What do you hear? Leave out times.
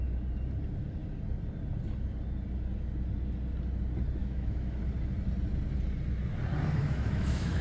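Car heard from inside the cabin, its engine and tyres making a steady low rumble while driving slowly over block paving.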